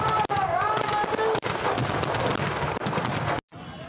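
Aerial fireworks going off in a dense, rapid crackle of bangs and pops, continuous for about three and a half seconds, then cutting off suddenly.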